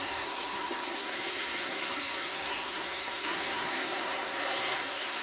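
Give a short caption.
Roomba robot vacuum running across a tiled floor: a steady whir of its vacuum motor and brushes, with a few steady humming tones.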